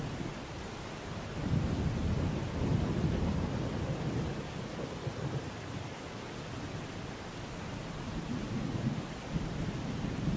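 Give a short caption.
Heavy rain falling in a steady hiss.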